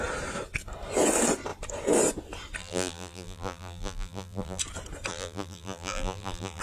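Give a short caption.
Close-miked eating sounds: a person chewing and slurping spicy stew with noodles and soup-soaked fried dough sticks, in irregular wet bursts, with a few louder slurps.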